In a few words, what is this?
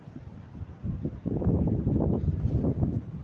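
wind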